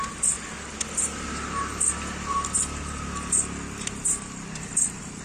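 A motor vehicle's low engine rumble that fades out about four seconds in, with short faint high ticks repeating about every three-quarters of a second.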